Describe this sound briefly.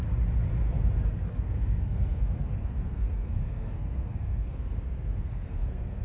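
Outdoor city ambience: a steady, deep rumble that rises and falls a little, with no distinct events standing out.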